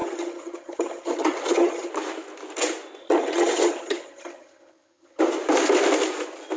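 Cardboard toy box being handled and turned over on a concrete floor: rustling, scraping and light knocks of the carton, with a short break about four and a half seconds in.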